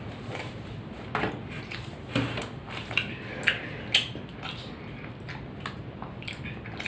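Eating sounds: chewing paratha and soybean curry, heard as irregular wet clicks and smacks, with fingers tearing the flatbread on a steel plate. The louder smacks fall in the first half.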